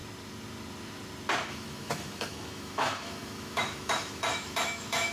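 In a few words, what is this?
hammer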